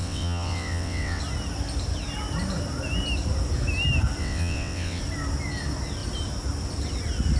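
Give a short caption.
Garden ambience: insects droning in a steady high pitch while small birds chirp over and over, above a low rumble.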